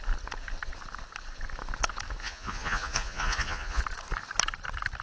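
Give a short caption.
Mountain bike rolling downhill on a loose gravel dirt track: tyres crunching over stones, with frequent irregular clicks and rattles over a steady low rumble.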